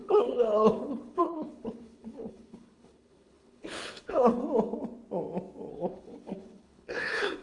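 A man sobbing and wailing in grief: three bouts of breaking cries that slide down in pitch, the second and third each starting with a sharp gasping breath in.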